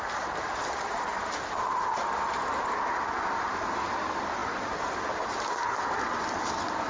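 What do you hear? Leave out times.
Rural outdoor ambience: steady insect noise with a thin high continuous tone, and a few faint ticks.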